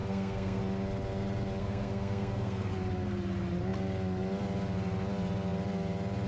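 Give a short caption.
Old snowmobile's engine running as the sled travels along a groomed trail.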